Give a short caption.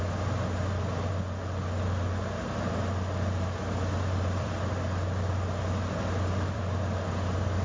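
Passenger ferry's engines droning steadily, heard on board, with wind and rushing water over a strong low hum.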